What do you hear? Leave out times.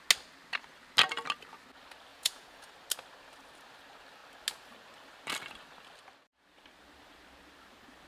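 Dry wooden sticks cracking and clacking against each other and the stones: a dozen or so sharp cracks in irregular bursts, some in quick clusters. Underneath runs the steady hiss of a flowing stream.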